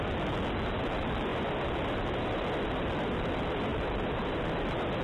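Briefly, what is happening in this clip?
Steady rush of airflow and electric ducted-fan noise picked up by a camera riding on an E-flite F-15 RC jet in flight. It is a loud, even hiss with no clear pitch and no changes in level.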